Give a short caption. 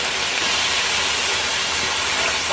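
Shredded cabbage sizzling in a hot wok on top of frying corned beef and egg, a steady frying hiss.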